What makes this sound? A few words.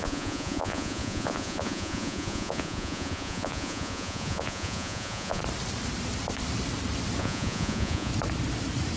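taps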